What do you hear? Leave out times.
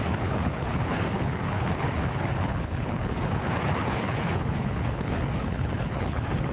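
Wind noise on the onboard camera microphone of a Sky Surfer RC glider in a gliding descent: a loud, even, rumbling rush of airflow that swells a little now and then, with no steady motor tone.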